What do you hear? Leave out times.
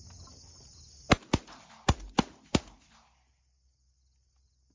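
Shotguns firing at pigeons.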